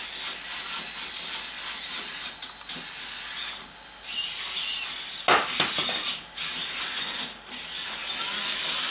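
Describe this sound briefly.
VEX competition robot running: its motors and gears whir in spells that stop and start.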